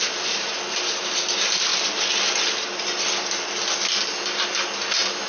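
Dry bay leaves crackling and rustling as a bunch is gathered up by hand from a plate, in irregular papery crackles.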